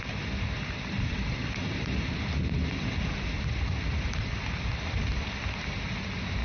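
Steady rain falling, with scattered close drops ticking and a low rumble throughout that swells about two and a half seconds in. The sound cuts out for an instant near the end.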